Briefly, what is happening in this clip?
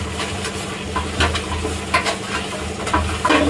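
Ghee being spread by hand over a steel plate: fingers rubbing on the metal, with a few light knocks and clinks of the plate.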